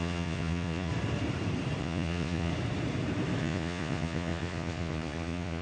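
Sydney Trains Waratah double-deck electric multiple unit passing close by: a steady rumble of wheels on rails that eases slightly near the end.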